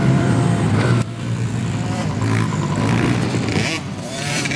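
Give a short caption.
Small Honda CRF110 dirt bikes' single-cylinder four-stroke engines revving up and down on the track, their pitch repeatedly rising and falling.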